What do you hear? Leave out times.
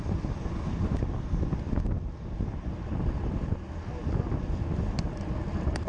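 Wind buffeting a camera microphone at riding speed on a road bike: a loud, steady rushing roar with no letup.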